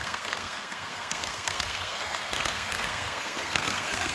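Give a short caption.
HO-scale model trains running on KATO Unitrack: the wheels of an E5 series Shinkansen set and a freight train of tank and container wagons make a steady fine clatter of ticks over the track.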